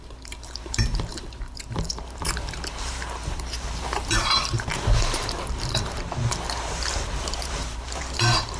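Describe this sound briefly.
Someone eating quiche Lorraine: cutlery clinking against a dish at irregular intervals, between chewing and lip-smacking sounds.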